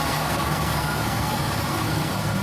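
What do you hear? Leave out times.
Diesel multiple unit's underfloor engines running as the train pulls out.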